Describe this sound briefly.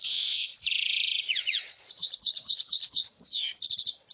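Agate canary singing: long phrases of fast trills and rolling repeated high notes, broken by short pauses.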